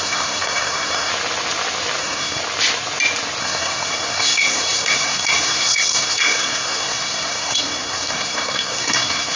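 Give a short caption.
Batter-coated bread slices deep-frying in hot oil.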